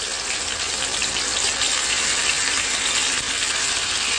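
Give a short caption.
Seasoned chicken breasts searing in hot oil in a frying pan.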